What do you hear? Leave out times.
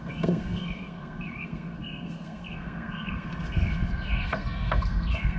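Small birds chirping in quick repeated calls.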